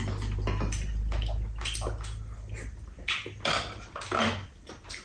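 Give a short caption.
Chopsticks and a metal spoon clicking and clinking against ceramic bowls and plastic containers while eating, in scattered light taps, some with a brief ring.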